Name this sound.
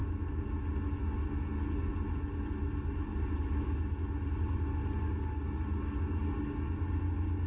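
ATV engine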